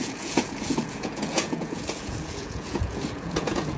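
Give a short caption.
Plastic film and bubble wrap rustling and crinkling as they are pulled off a box, with scattered sharp crackles.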